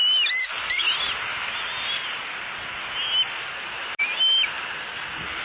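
Bald eagle eaglets calling: thin, high whistled calls, the first about half a second long and ending in a downward slide, then shorter ones about a second, three and four and a half seconds in, over a steady hiss.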